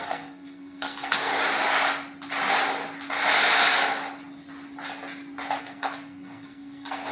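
Toy RC car's small electric motor and plastic gears whirring in a series of short bursts, each a second or less, as it is driven on a concrete floor. The loudest burst comes about three and a half seconds in. A steady low tone hums underneath.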